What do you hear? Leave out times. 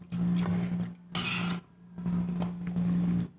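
Close-up eating sounds: chewing and wet mouth smacks as fingers pick at rice, in several short bursts.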